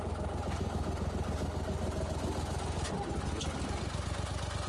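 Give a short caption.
Mud Buddy HDR 40 EFI fuel-injected surface-drive mud motor running steadily under way.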